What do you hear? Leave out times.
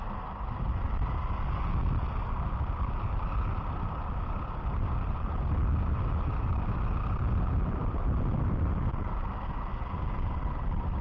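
Onboard an electric radio-controlled car racing on asphalt: loud rumbling from road vibration and wind on the camera microphone, under a motor and gear whine that rises and falls in pitch with speed.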